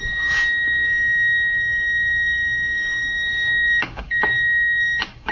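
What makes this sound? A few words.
UPS alarm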